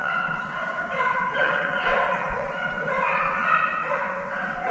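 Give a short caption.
A pack of deer hounds baying together in full cry, several long overlapping voices at once.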